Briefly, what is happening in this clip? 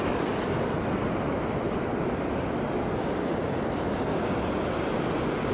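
Surf washing in over the shallows of a sandy beach: a steady rush of breaking waves and foam.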